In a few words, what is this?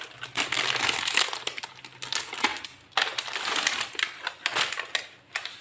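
plastic wrapper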